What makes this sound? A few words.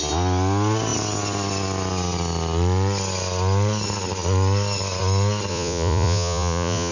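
brush cutter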